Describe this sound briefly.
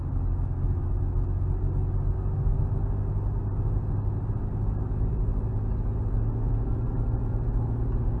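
A 1992 Toyota Aristo's 2JZ-GTE twin-turbo 3.0 L straight-six, with an Apexi performance exhaust, running under way, heard from inside the cabin over steady road noise.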